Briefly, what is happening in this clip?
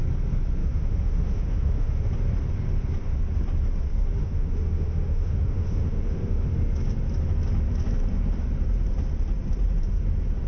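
MAN 18.350 Modulo bus heard from inside the cabin, running on the highway: a loud, steady low rumble of engine and road noise, with the engine's pitch rising and falling now and then.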